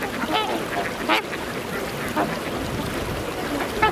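A flock of waterfowl calling: short, pitched honking and quacking calls, several scattered through, the loudest about a second in, over a steady background hiss.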